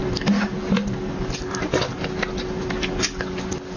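Close-up eating sounds: a metal spoon scooping milky vermicelli pudding from a glass bowl, with wet mouth clicks and squishes as it is eaten. A steady low hum runs underneath.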